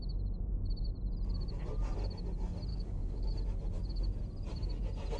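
Insect chirping, likely a cricket, in short repeated pulses at a steady pace of about three chirps every two seconds, over a low steady rumble. A rustling noise joins from about one and a half seconds in and fades out near the end.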